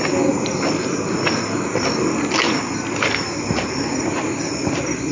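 Crickets and other night insects chirring steadily at a high pitch, over footsteps, with one sharp click about two and a half seconds in.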